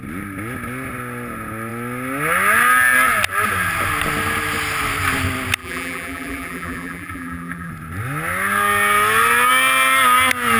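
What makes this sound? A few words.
snowmobile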